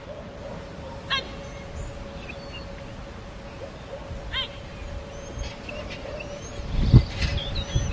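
Small wild birds chirping in short, scattered calls, more frequent toward the end, over a faint steady hum. Near the end a gust of wind buffets the microphone in a brief low rumble, the loudest sound here.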